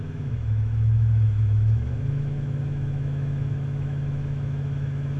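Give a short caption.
Engine of a vehicle towing a boat, running steadily on the road.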